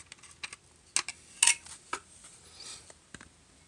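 Light plastic clicks and taps from a plastic scale-model Ford Thunderbird being handled as its hood is worked off by hand. There are several sharp, separate clicks about half a second apart in the first half, then one more later.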